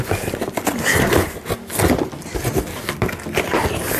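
A knife slitting the packing tape and cardboard of a shipping box, a run of irregular short scrapes and rips.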